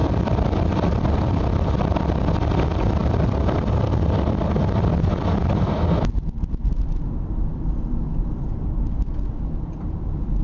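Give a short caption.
Vehicle driving at road speed: a loud, steady rumble of engine, tyre and wind noise.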